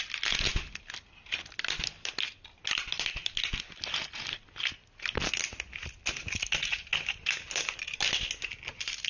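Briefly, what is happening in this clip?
Model airplanes crunching and snapping under espadrille wedge sandals as they are stamped on.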